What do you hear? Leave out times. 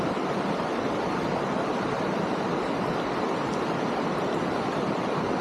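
Steady heavy rain, an even hiss with a few faint drop ticks.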